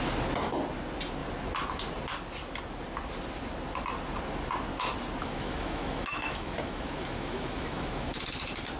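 Scattered metal clicks and clinks as a cup-type oil filter cap wrench and extension are fitted onto the oil filter housing cap of a 2003 Volvo V70 2.4. Near the end comes a quick run of ratchet clicks from the wrench.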